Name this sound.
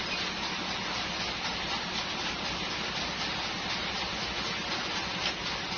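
band saw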